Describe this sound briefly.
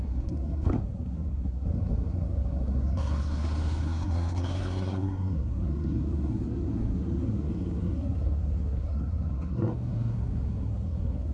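Yamaha Road Star Warrior 1700's V-twin engine running under way, its pitch rising and falling as it accelerates and eases off through the gears.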